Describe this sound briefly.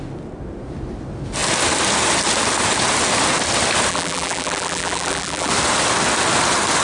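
Steady rain falling on a wet street, a dense even hiss with scattered drop ticks.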